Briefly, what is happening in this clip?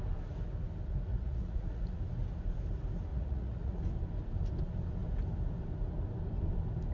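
Steady low rumble of a car driving on a wet road, heard from inside the cabin: engine and tyre noise, with a few faint scattered ticks.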